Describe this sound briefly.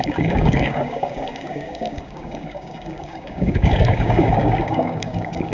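A scuba diver's exhaled bubbles from the regulator, heard underwater.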